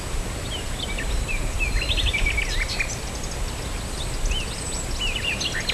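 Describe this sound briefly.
Several small songbirds chirping and giving short, quick trills, scattered throughout over a steady soft outdoor background.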